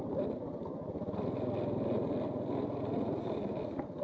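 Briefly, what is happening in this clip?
Automatic motor scooter being ridden along a gravel track, its engine running steadily under a rushing haze of road and wind noise.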